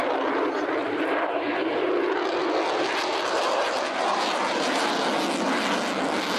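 Jet noise from an F-35B Lightning II's F135 turbofan as the jet flies a tight display turn: a loud, steady rushing roar. From about three and a half seconds in, a crackle grows in the upper part of the sound.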